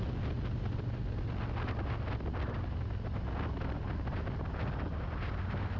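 Wind buffeting the microphone of a moving touring motorcycle, over the steady low drone of its engine.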